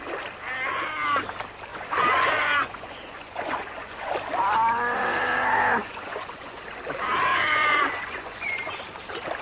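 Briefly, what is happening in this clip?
An animal calling again and again.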